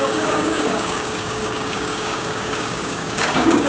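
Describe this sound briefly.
Water sloshing and splashing in rinse tubs as a bundle of metal plates strung on a wire is dunked and lifted out, with a tap running into a basin.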